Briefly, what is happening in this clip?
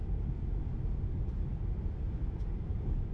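Boeing 737-800 flight-deck noise on the landing roll: a loud, steady rumble of the wheels on the runway and the engines with thrust reversers deployed, while the aircraft brakes down towards taxi speed.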